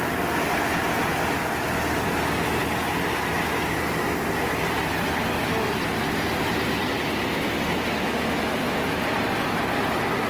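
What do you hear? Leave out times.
Tractor-driven wheat thresher running steadily while threshing, its drum and fans together with the tractor's engine making a loud, constant mechanical noise.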